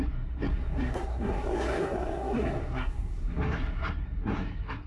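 Battery-powered toy steam locomotive running on plastic track: a steady motor hum with regular clicking, about two to three a second. A whistle-like chord sounds from about a second in and lasts nearly two seconds.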